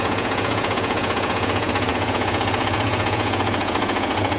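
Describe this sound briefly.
Singer 8280 electric sewing machine running fast and steady, stitching a decorative pattern stitch through fabric.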